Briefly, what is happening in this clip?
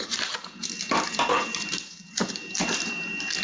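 Wrapped trading-card packs and their cardboard box being handled: a run of rustling and crinkling with sharp clicks and knocks as the packs are pulled out and set down on the table. A faint steady high whine sits underneath.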